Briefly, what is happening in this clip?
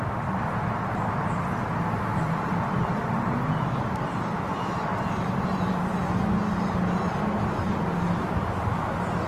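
Outdoor background noise: a steady low rumble with many faint, short high chirps scattered through it.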